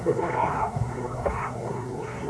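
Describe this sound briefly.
Several children's high voices chattering and calling over one another.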